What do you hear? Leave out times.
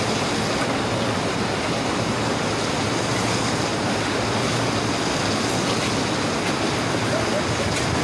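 Steady rushing background noise, like running water or wind, with a few brief faint clicks.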